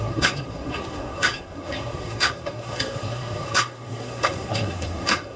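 Sharp clicks of a screwdriver working on the metal screws and housing of a ceiling fan's motor, coming about once a second at uneven intervals over a low steady hum.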